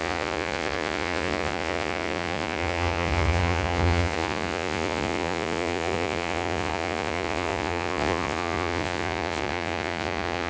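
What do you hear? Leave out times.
Steady rush of wind and air noise from riding in an open-sided cabriolet lift cabin.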